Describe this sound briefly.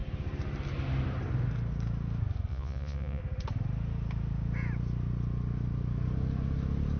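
A knife scraping scales off a fish and knocking on a wooden chopping block, heard as scattered sharp clicks and scrapes over a steady low rumble.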